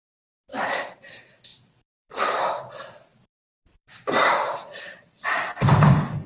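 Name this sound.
breathing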